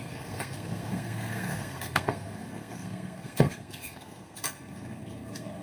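Tableware clinking at a meal: a spoon knocking against metal bowls, a rice pot and plates, a handful of short, sharp clinks with the loudest a little past halfway.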